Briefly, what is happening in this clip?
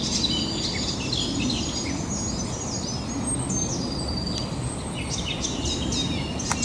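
Several small songbirds singing and chirping at once, a continuous chorus of quick trills and repeated high notes, over a steady low background rumble.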